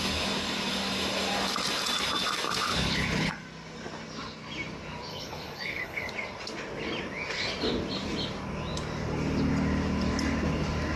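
Stone roller of a sil-batta grinding chopped onion on the stone slab: a low rolling rumble with scraping clicks, cut off abruptly about three seconds in. After that, birds chirp, and a low rumble returns near the end.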